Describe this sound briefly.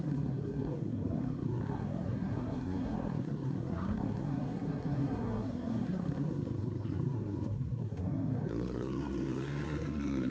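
Honda Grom mini motorcycle's single-cylinder engine revved up and down again and again.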